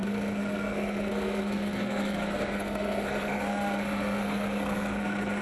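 Petrol backpack leaf blower running steadily. A constant engine drone mixes with air rushing from the nozzle as it blows fallen leaves across asphalt.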